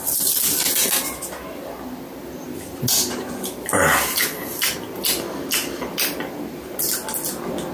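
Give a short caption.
Mouth noises of a person eating dry flour off his fingers: scattered wet clicks and lip smacks.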